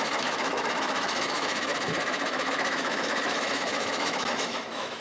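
A plane iron of soft steel, clamped in a wooden sliding jig, is rubbed back and forth on a sharpening stone, making a steady scraping as a 30-degree secondary bevel is honed. It fades out near the end.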